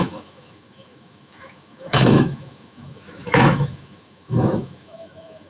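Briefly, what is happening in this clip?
Handling noise close to the microphone.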